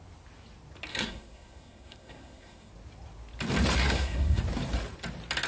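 1966 Harley-Davidson Panhead V-twin being kick-started: a light click about half a second in, then a hard kick a little past halfway turns the engine over with a deep mechanical clatter that fades without the engine catching. A few light clicks follow near the end.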